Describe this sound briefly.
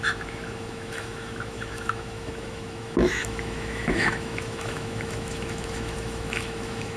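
Eating at a table.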